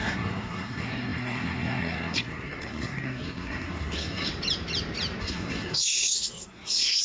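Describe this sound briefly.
Roadside traffic ambience: vehicles passing steadily on a nearby road.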